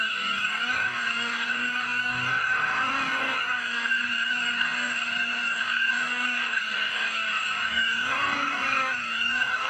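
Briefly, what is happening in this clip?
FPV racing quadcopter's brushless motors and propellers whining continuously.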